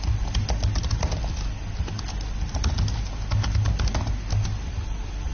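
Computer keyboard keys being typed, faint clicks in irregular bursts.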